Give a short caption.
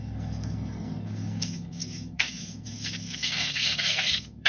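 Hands scrubbing shampoo lather through short wavy hair close to the microphone: irregular rubbing strokes that hiss and squish.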